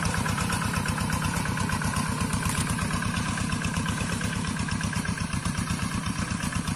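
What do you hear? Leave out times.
Quick G1000 two-wheel hand tractor's single-cylinder diesel engine chugging steadily under plowing load in a wet paddy, growing gradually fainter as it moves away.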